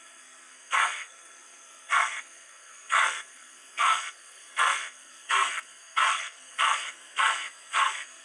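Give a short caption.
Sound-decoder steam exhaust of a model Manning Wardle 2-6-2 tank engine, played through its onboard speaker: a steady soft hiss of the engine standing.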